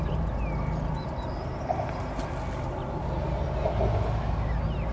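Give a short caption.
Outdoor ambience: a steady low rumble with a few faint high chirps now and then.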